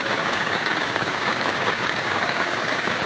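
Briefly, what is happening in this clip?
Heavy rain pouring steadily onto a road and roadside vegetation: a dense, even hiss.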